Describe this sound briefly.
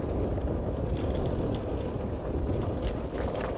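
Steady riding noise from a bike on the move.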